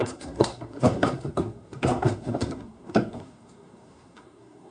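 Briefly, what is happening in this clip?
Tool and clamp hardware worked by hand on a car's steel body: a sharp metal knock, a few short hisses, and two long stretches of rapid rattling clicks.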